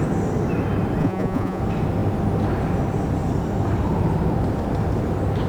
Rue de la Légion dHonneur, Saint-Denis, France - Jardin Pierre de Montreuil
This recording is one of a series of recording, mapping the changing soundscape around St Denis (Recorded with the on-board microphones of a Tascam DR-40).